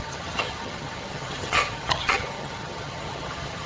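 Knife cutting bacon on a wooden chopping board: a handful of short, sharp knocks in the first half.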